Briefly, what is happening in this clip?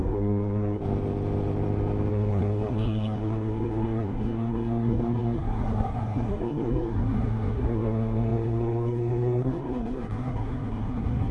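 Honda CBR1000RR Fireblade's inline-four engine under way at speed, its pitch creeping slowly upward as the bike gains speed, with a few small steps where it shifts.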